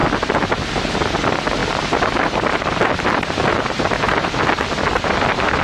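Wind buffeting the microphone over rushing, splashing water in choppy seas, with many short crackling splashes.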